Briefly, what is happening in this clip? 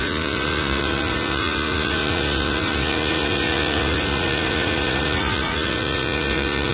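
Electric toothbrush motor buzzing steadily as it shakes a stretched elastic cord, a constant hum with many overtones that does not change.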